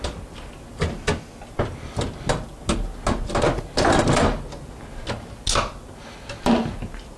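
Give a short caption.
Refrigerator shelves being slid into their tracks and set in place inside a fridge compartment: scattered clicks, knocks and clattering scrapes, coming in several bunches.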